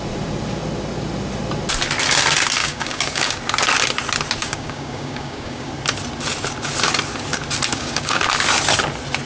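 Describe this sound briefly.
Kitchen sounds.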